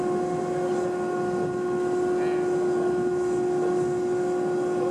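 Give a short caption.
Gantry crane travelling with a yacht hanging in its slings: a steady, unwavering tone with overtones sounds over the noise of the machinery.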